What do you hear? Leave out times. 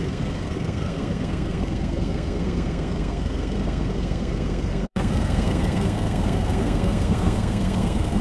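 Ocean surf rolling onto the beach, with wind buffeting the microphone as a steady low rumble.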